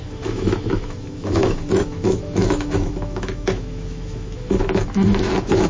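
Cardboard jigsaw puzzle pieces clicking and rustling as a hand sifts and picks through a loose pile of them, in irregular bursts of small taps.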